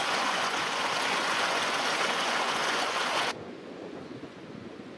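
A loud, steady rushing noise with no distinct events; about three and a half seconds in it drops abruptly to a quieter, duller rush.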